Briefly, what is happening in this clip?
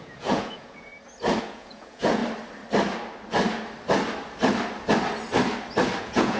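Steam locomotive sound.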